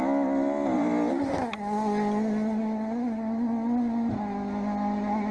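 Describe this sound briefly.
Rally car engine screaming at high revs on a stage.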